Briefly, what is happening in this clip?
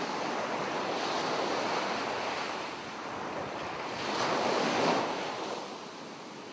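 Small sea waves breaking and washing up a shell-and-gravel beach.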